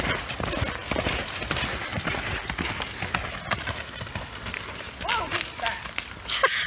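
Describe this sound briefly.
A horse's hooves beating on the sandy, grassy arena ground at a canter, a quick run of hoofbeats that grows fainter as the horse moves away.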